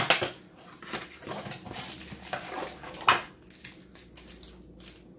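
Cardboard packaging insert and a plastic inspection-camera handle being handled and unpacked: scattered rustles, scrapes and clicks, with sharper knocks just after the start and about three seconds in.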